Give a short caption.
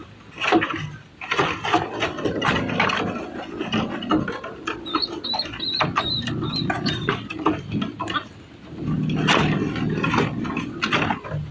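Pigeon crop-feeding its squab on a slatted wooden cage floor: scattered soft clicks, taps and wing flutters, with a faint high squeaking now and then.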